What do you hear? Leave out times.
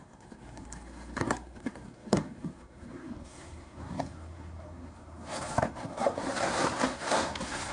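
Cardboard box being opened by hand: scattered knocks and scrapes of the cardboard.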